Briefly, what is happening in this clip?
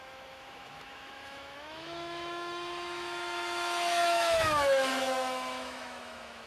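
Electric motor and propeller of an LR-1 Racing Devil RC racing plane making a fast pass.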